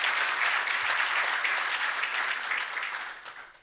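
Audience applauding steadily, then dying away over the last second.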